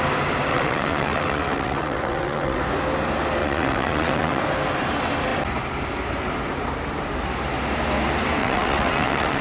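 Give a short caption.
Diesel engines of a tipping dump truck and a crawler bulldozer running together under load. It is a steady, loud mechanical rumble whose pitch wavers slightly.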